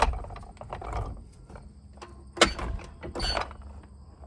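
Wooden furniture dolly being shoved across concrete and knocked into place under a trailer axle's brake drum. There are several clunks and scrapes, the loudest about two and a half seconds in.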